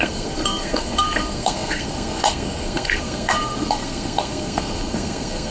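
A utensil clinking and tapping against a bowl while eating, about a dozen light clinks, some with a short ring.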